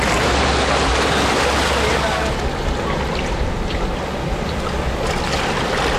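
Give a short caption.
Sea waves breaking gently on a rocky, sandy shore, a steady wash of noise, with wind rumbling on the microphone.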